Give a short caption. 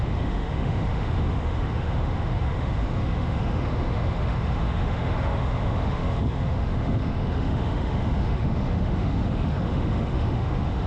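Junak Vintage motorcycle being ridden, its engine running steadily under heavy wind noise.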